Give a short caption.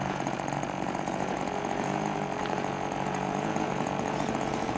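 Small engine of a radio-controlled Piper Cub model running at idle.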